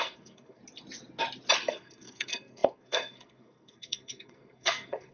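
A wooden spoon tossing baked chicken wings through thick, sticky honey garlic sauce in a glass bowl: irregular wet squelches and clicks.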